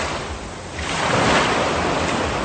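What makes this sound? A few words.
ocean waves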